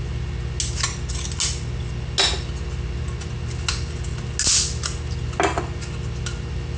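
Light clicks and knocks of a wooden handle being handled and bumped at a bench vise: a handful of scattered taps, with one sharper, louder knock near the middle. A steady low hum runs underneath.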